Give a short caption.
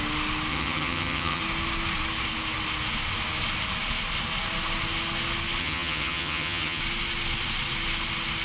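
Motorcycle engine running at a steady highway cruise under heavy wind rush on the microphone.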